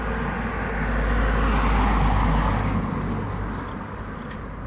La circulation dans Cusy zone 30km/h, voitures thermiques, hybride, camion, motos, vélo, vélo électrique, toujours quelques moineaux pour piailler.
Auvergne-Rhône-Alpes, France métropolitaine, France, 2 August